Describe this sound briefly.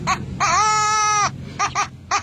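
Black goat kid bleating over and over: many short bleats in quick succession.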